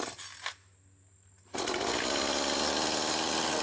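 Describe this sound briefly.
Echo CS-2511T top-handle chainsaw's small two-stroke engine being pull-started with the choke just turned off after its first fire: a few short pulls of the starter cord.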